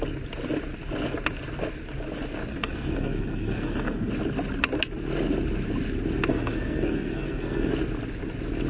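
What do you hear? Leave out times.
Water rushing and splashing along the hull of a small sailboat planing fast, with scattered knocks and spray.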